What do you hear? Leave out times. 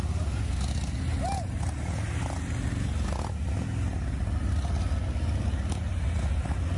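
Several large touring motorcycles idling and creeping along at walking pace, a steady low engine rumble with no big revs.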